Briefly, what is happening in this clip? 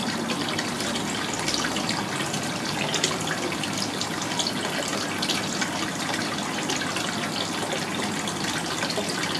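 Pond water trickling and dripping: a steady, fairly faint splashing with many small scattered drips.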